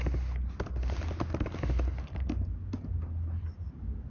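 Computer keyboard keystrokes, a scattered run of short clicks as a word is typed and entered, over a low steady hum.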